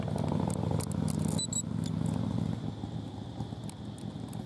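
Low rumble of a motor vehicle's engine running nearby, louder for the first two seconds or so and then easing off, with a few faint clicks.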